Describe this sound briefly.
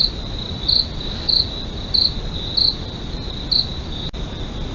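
Insects chirping.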